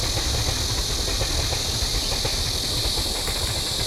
楊梅市富岡里, Taoyuan County - in the Abandoned factory
in the Abandoned factory, Birdsong sound, Cicadas sound, Traffic Sound, Far from the Trains traveling through
Yangmei City, Taoyuan County, Taiwan, 6 August 2014